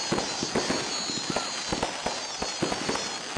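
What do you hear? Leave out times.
Consumer 1.4G fireworks going off in rapid succession: a dense run of bangs and crackling aerial bursts.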